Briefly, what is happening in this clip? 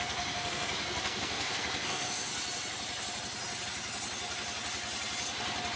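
Vertical bandsaw mill running with a steady whine while a log is fed through the blade in repeated cuts.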